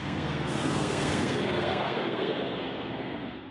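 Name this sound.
railcar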